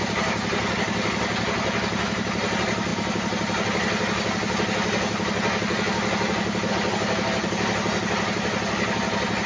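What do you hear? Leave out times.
A diesel-driven circular saw bench runs steadily while wood slabs are fed through it.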